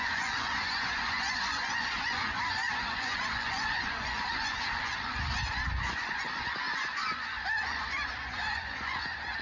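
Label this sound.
goose flock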